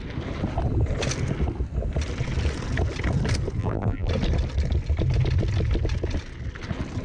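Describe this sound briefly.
Wind rushing over the action-camera microphone and the tyres of a Trek Slash 8 mountain bike rolling fast over a dirt and gravel trail on a descent, with frequent sharp knocks and rattles from the bike over bumps.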